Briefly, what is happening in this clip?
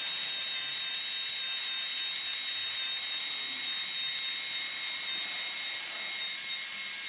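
Battery-powered toy bubble truck's small electric motor running with a steady high whine as it blows bubbles, working properly after its repair.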